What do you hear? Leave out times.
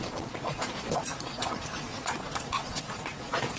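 Eating sounds: chewing, lip smacks and small clicks as a steamed dumpling is bitten and noodles are picked up with chopsticks.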